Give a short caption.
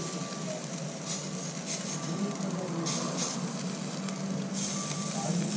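Butter-basted Balmain bug halves sizzling flesh side down on a charcoal grill, with spitting crackles as the butter drips onto the hot coals. A low steady hum runs underneath.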